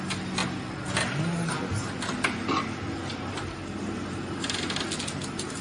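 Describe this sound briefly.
Hands handling a mobility scooter's armrest and a load-test rig's metal fittings: scattered clicks and small knocks over a steady low hum.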